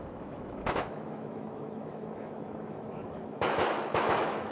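Gunshots from the match's other bays: one sharp crack about a second in, then two more shots about half a second apart near the end, each with a short echo.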